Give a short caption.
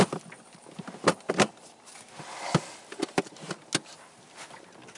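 Water splashing and slapping around a small boat close to the microphone.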